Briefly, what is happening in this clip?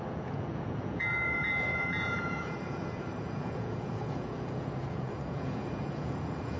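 Atlanta Streetcar (Siemens S70 light-rail tram) running in and slowing with a steady rumble and hum.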